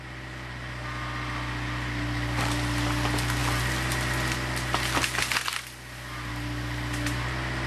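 Caterpillar 307 excavator's diesel engine running steadily under load, with a whine that comes and goes, while branches crack and splinter as the bucket tears into trees and brush, the cracking most dense between about two and a half and five and a half seconds in.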